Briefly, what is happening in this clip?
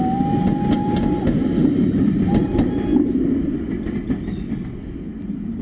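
Express train running past, its wheels clicking over the rail joints over a steady rumble.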